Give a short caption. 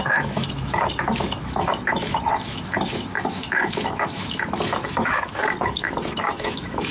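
Stone roller (nora) crushing and grinding green chillies and cumin seeds on a flat stone grinding slab (shil-nora): repeated gritty scraping strokes and knocks of stone on stone. The grinding comes in two spells.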